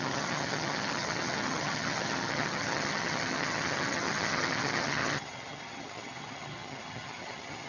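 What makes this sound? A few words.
stream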